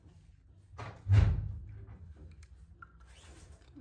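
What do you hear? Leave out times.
Hand-eating noises as pork in gravy is picked from a glass bowl and chewed, with two heavy thumps.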